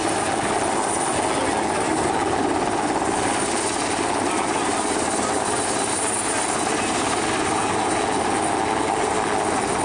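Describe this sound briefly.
Helicopter hovering, its rotor and turbine engine running steadily and loudly.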